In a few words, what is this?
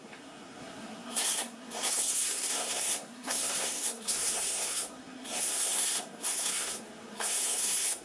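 welder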